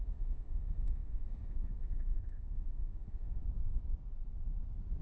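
Wind buffeting the microphone: a loud, uneven low rumble. About one and a half seconds in, a faint series of short high notes steps down in pitch.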